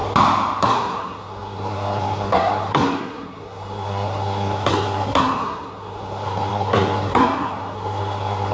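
Hammer striking a chisel to cut through the holding bridges of CNC-cut plywood parts: sharp ringing taps, mostly in pairs about half a second apart, repeated every two seconds or so.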